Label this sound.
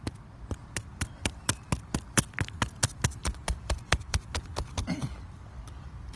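stick on rock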